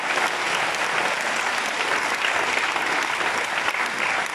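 Theatre audience applauding, many hands clapping at a steady level.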